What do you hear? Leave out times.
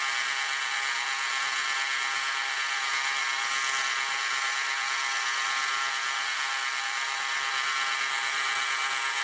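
Bandsaw running with a steady whir as its blade cuts through a piece of wine barrel head.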